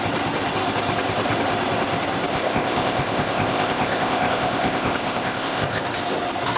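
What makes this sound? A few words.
sewing machine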